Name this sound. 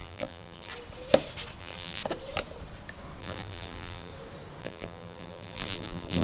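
screwdriver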